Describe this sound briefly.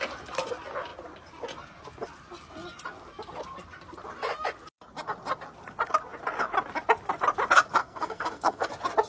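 A flock of chickens clucking as they feed, with many quick pecking taps as they peck azolla from a metal trough feeder.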